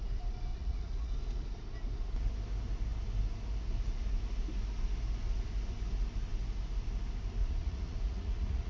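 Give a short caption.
Sea wind buffeting the camera's microphone: a loud, steady rumble with a hissing haze that swells and dips.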